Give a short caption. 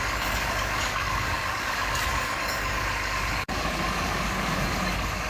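Heavy diesel truck engine idling steadily, with a few short hisses or clicks on top.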